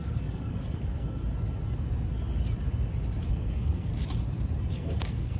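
Outdoor ambience: a steady low rumble, with a few short bird chirps and light clicks in the second half.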